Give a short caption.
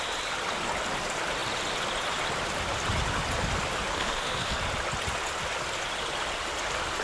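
Shallow stream running over a gravel bed, a steady rushing and trickling, with an uneven low rumble underneath.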